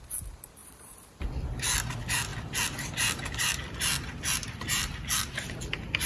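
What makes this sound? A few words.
power tool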